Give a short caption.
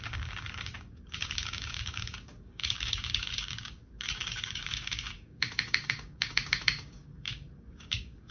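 Fast typing on a Kohaku R2 custom mechanical keyboard with Cherry Nixie switches, an aluminium leaf-spring plate and GMK Nord keycaps: quick runs of key clicks broken by short pauses.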